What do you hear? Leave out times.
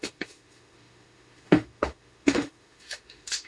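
Kitchen handling noises: a string of light clicks and knocks as items are picked up and set down on a table.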